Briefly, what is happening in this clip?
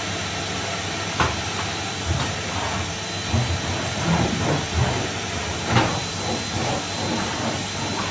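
Henry canister vacuum cleaner running with a steady rush of suction.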